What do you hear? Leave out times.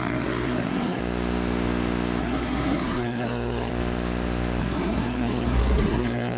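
A steady low buzzing drone that holds one pitch throughout, with many even overtones.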